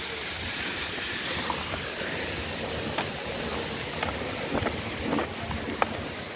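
Steady outdoor noise of wind buffeting a phone microphone, with a low rumble and scattered short clicks.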